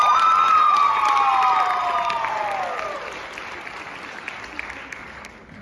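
Audience applauding and cheering, with long high-pitched shouts and whoops over the clapping in the first three seconds. The applause fades away and has died out about five and a half seconds in.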